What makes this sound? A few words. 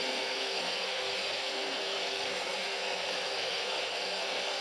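electric drill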